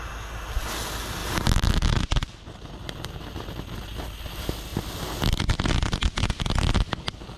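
Red Rhino Kids Garage novelty ground fireworks burning, spraying sparks with a rushing hiss in two loud spurts: one about a second in, and another past five seconds that is full of quick crackling pops.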